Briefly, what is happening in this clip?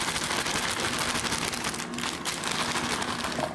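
Plastic salad bag crinkling as mixed salad greens are shaken and poured out into a plastic container.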